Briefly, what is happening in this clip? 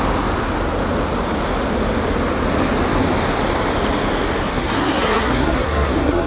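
Outdoor wind rushing over the microphone with low gusty rumbles, over a steady wash of harbour water.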